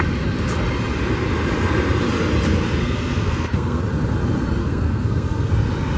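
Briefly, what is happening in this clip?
Norfolk Southern double-stack container train rolling past close by: a steady, loud rumble of its wheels on the rails.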